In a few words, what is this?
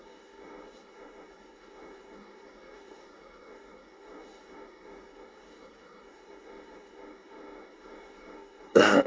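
mains hum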